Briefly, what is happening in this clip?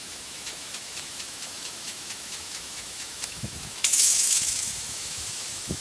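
Two brief hissing whooshes of water sprayed into frigid air.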